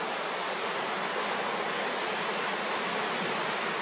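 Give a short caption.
Ocean surf breaking on an offshore reef and washing over a rocky shallow flat: a steady, loud rush of waves.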